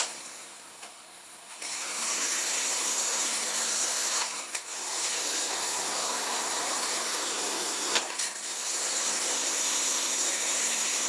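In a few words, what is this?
electric motor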